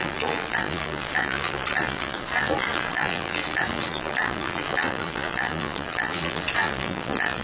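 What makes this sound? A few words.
plan sifter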